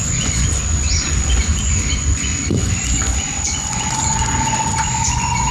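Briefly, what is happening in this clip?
Outdoor ambience of birds chirping over a steady high insect whine.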